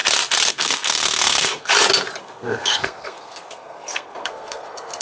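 Cordless driver with a socket on the bolt in the bottom of an upside-down motorcycle fork leg, run in short rapid bursts about four or five a second, then held on for just under a second. A clatter follows about one and a half seconds in, then only faint clicks.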